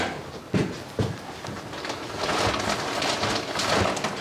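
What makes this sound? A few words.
plastic sack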